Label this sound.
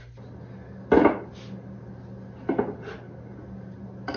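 wood handling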